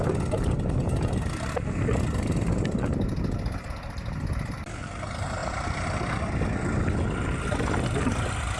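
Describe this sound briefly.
Sonalika DI 47 RX tractor's diesel engine running under load as it pulls a fully loaded trolley of soil over rough dirt. The sound is steady and heavy.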